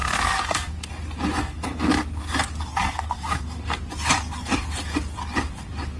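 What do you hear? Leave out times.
Close-miked crunching and chewing of ice.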